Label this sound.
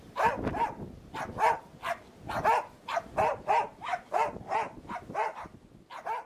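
dog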